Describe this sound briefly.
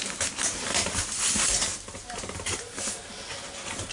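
Cardboard shipping box being opened by hand: packing tape is pulled away and the flaps are folded back, with rustling, scraping and scattered sharp clicks.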